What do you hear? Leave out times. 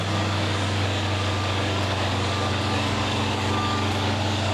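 Heavy diesel engine running under load, its pitch shifting up and down.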